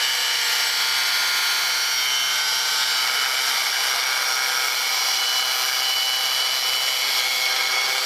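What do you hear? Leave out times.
Angle grinder with a thin cut-off disc cutting through the steel plate of a rusty disc-plough blade: a steady high-pitched motor whine with a harsh grinding hiss.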